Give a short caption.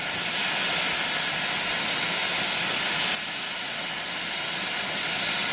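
Steam vent (fumarole) in a crust of dried clay hissing loudly and steadily with a jet-like rush.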